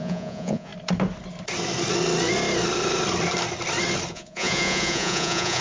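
A power drill boring into the sheet-steel body panel of a Hyundai Starex van, in two steady runs of about three seconds each, a short stop between them, after a sharp knock near the start. The steel is tough and the bit is not getting through.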